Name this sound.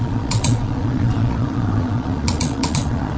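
computer clicks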